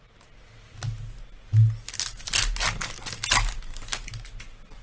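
Hockey trading cards being slid and flicked against one another in the hands: a low bump about two seconds in, then a couple of seconds of quick papery swishes and flicks.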